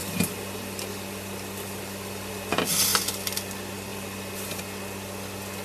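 Soft knocks and a short rustle about two and a half seconds in as slices of grilled halloumi are laid onto a plate of salad with kitchen tongs. A steady low hum runs underneath.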